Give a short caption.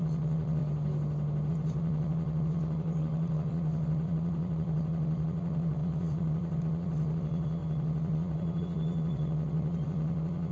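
City bus engine heard from inside the bus.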